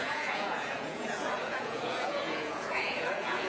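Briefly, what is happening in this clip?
Indistinct chatter of many people talking at once, overlapping voices at a steady level with no single voice standing out.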